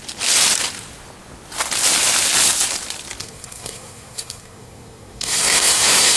Movement of dry leaves bush
bush, foliage, leaf, leaves, rustle, rustling, texture, tree